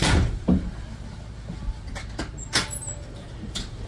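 Sliding glass door being worked: a loud knock about a quarter second in and a smaller one just after, then a few light clicks.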